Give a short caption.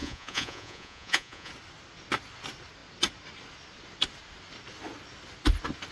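A hand hoe chopping into dry, stony soil.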